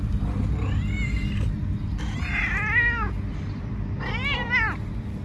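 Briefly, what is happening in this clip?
Hungry stray cat meowing repeatedly for food.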